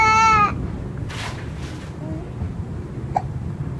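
A baby's drawn-out, high-pitched squeal, falling slightly in pitch and ending under a second in. A single faint click follows about three and a half seconds in.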